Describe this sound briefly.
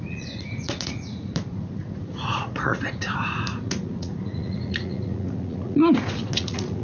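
A small twig fire on tinfoil burning quietly, with scattered faint crackles and clicks, and a few brief bird chirps in the background.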